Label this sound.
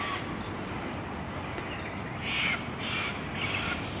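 birds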